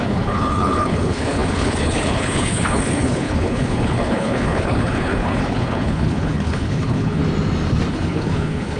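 Steady low rumble of a car running, heard from inside the cabin, with a brief thin tone about half a second in.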